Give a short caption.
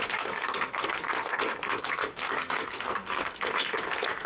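A crowd applauding, many hands clapping steadily.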